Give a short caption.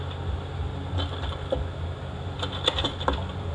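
Steel drive chain and sprockets of a Ford CD4E transaxle clinking and rattling in irregular bursts as they are worked down into the aluminium case, over a steady low hum.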